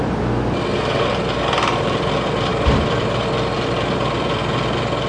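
Small scroll-sawn wood piece rubbed back and forth by hand on sandpaper, a steady scratchy rasping as the fuzz is sanded off its underside, over a low steady hum.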